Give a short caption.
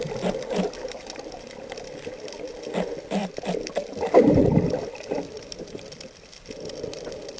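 Underwater sound through a camera's housing.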